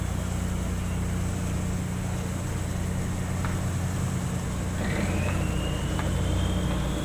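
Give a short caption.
Boat diesel engine running steadily, a low even drone with a deep hum.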